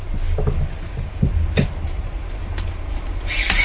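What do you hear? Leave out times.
A thin opening tool scraping along the seam of an HTC U Play's glued back cover, cutting through the adhesive.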